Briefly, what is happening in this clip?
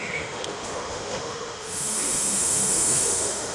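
Deutsche Bahn class 425 electric multiple unit approaching on the curved track out of the tunnel, its running noise growing steadily louder.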